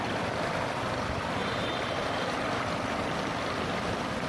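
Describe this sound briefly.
Steady river ambience of wind and water.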